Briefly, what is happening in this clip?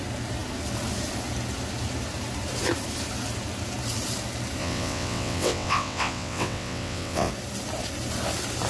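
Dry rice sizzling as it toasts in hot oil in a skillet while it is stirred.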